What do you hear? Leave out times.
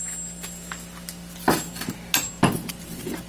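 A metal scribe point dragged across the ridged, roughly faced surface of a large aluminum disc, rasping in a quick run of short scrapes over the turning marks.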